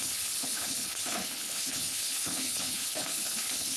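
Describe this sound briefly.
Chopped onions, curry leaves and green chillies sizzling in hot oil in a small kadai, being sautéed for a sambar tempering.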